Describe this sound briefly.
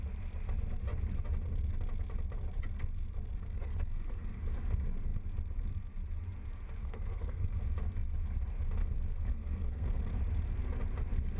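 Jeep driving along a dirt trail, heard from a camera mounted outside on the fender: a heavy low rumble of wind buffeting and tyre and engine noise with scattered crackles.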